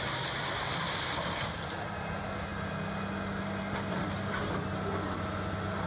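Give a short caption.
Railroad ballast regulator working the track bed, its diesel engine running under a broad rushing hiss of ballast and dust being swept.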